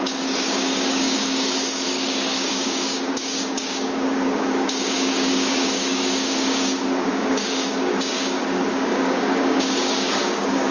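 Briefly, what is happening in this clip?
Air-fed gravity-feed paint spray gun hissing in repeated passes, the hiss starting and stopping with each trigger pull, over a steady hum from the paint booth's air system.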